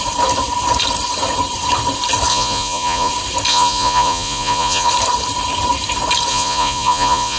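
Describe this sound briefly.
Inside a Whirlpool dishwasher during the wash.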